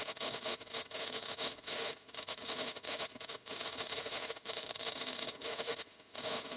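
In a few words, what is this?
typewriter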